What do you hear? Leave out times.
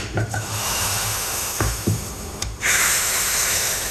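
A hot tadka (tempering of oil, garlic, cumin and red chilli powder) sizzling.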